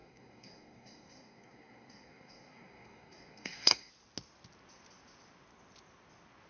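Slingshot shot at a target: a lighter snap, then a sharp crack about three and a half seconds in as the projectile strikes the target and knocks it off its stick, followed by two smaller knocks. Faint bird chirps throughout.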